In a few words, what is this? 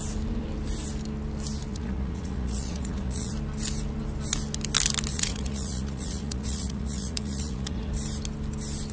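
spray can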